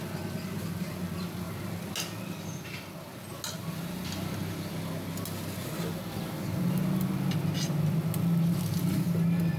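A metal fork clicks against a nonstick frying pan a few times, sharpest about one and a half and three and a half seconds in, as fried toast is turned and lifted out of the pan. A steady low hum continues underneath.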